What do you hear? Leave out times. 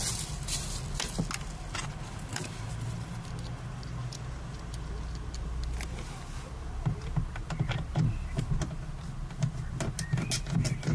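Clicks and knocks of hand work on a Renault Clio 1 door trim panel being refitted.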